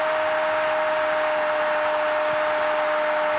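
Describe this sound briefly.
A male Spanish-language football commentator holding a long goal call, "goooool", on one steady pitch over a cheering stadium crowd.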